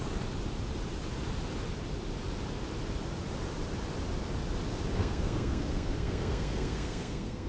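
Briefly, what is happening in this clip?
Ocean surf washing onto a beach.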